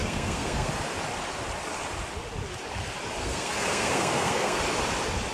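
Small surf breaking and washing up the sand at the water's edge, the wash swelling about three and a half seconds in, with wind buffeting the microphone.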